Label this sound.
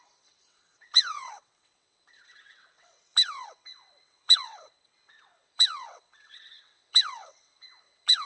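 animal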